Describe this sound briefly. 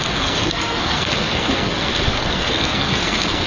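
Steady rush of a forest stream running.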